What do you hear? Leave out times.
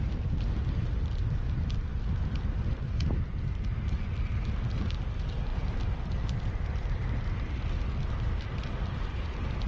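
Wind rumbling over the microphone of a camera on a moving bicycle.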